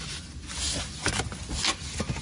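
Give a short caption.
Handling noises from work at the van's oil pan: scattered knocks and rustles of the cardboard and plastic drain pan being moved into place.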